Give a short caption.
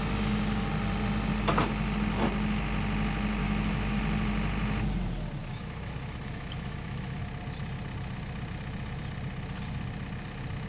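JCB JS145WT wheeled excavator's diesel engine running steadily under hydraulic load as the boom and bucket are worked.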